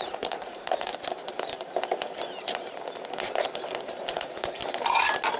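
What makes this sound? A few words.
frying pan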